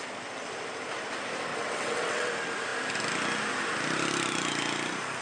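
Street traffic: a car drives past close by, its engine and tyre noise swelling to a peak about three and a half seconds in and then fading.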